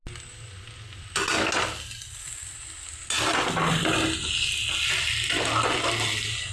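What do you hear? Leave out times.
Potato and jackfruit sabzi sizzling as it fries in a metal kadhai, while a metal spatula stirs it and scrapes the pan.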